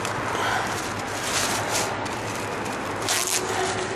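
Thin plastic produce bag being pulled from a roll and crinkled, with a sharper rustle about three seconds in, over a steady hiss of shop background noise.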